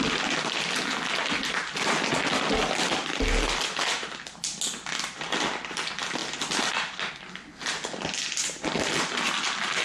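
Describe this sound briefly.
Plastic zip-top bag crinkling and rustling continuously as raw chicken wings inside are kneaded in sauce.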